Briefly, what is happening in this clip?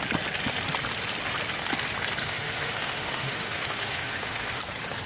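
Floodwater running and trickling steadily.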